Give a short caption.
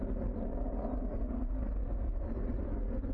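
Panavia Tornado's two RB199 turbofan engines running in afterburner through the takeoff roll, lift-off and climb-out: a loud, steady jet roar.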